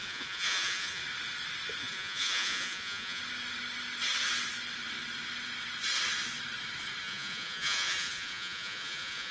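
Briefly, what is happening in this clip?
Steam-locomotive sound from the Märklin Trix BR 96 Mallet model's built-in sound decoder, played through its small onboard speaker.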